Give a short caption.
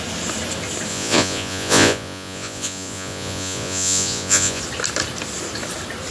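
Handling noises: a paper receipt and the phone being moved close to the microphone.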